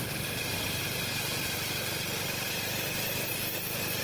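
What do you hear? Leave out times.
A steady, unbroken mechanical drone, like an engine running.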